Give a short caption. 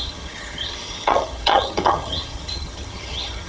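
Scattered metal clinks and knocks of a Land Rover leaf spring and its bolt being handled and lined up in the chassis hanger.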